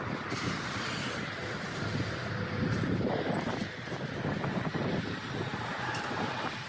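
Dodge Ram 5500 truck towing an empty steel car-hauler trailer past at low speed: engine running and tyres rolling, with a few knocks from the trailer about halfway through.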